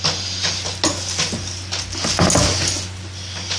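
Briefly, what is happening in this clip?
Knife scraping and tapping on a wooden chopping board while raw chicken wings are cut off the bone.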